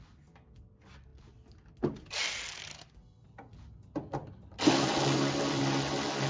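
Cordless power tool with a socket extension spinning nuts down onto the studs of a BMW F30's rear bumper reinforcement: a short burst about one and a half seconds in, a few clicks, then a steady even run from about four and a half seconds in.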